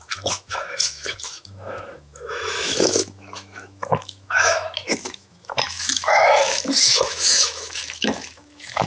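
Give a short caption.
Close-up eating sounds: chewing and wet lip smacking, with several louder slurps of spicy kimchi stew broth from a spoon.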